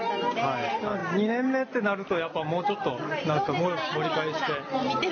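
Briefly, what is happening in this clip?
A group of young children chattering and talking over one another, many high voices overlapping without a break.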